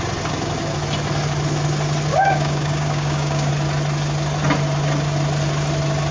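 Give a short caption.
Diesel engine of a CAT 305E2 mini excavator running steadily as it digs and loads rubble.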